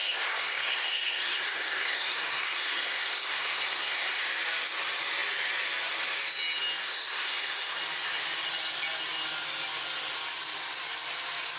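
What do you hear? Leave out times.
Electric angle grinder running without a break, its disc grinding against a round slab of wood. Its whine wavers slightly in pitch as the disc bites into the wood.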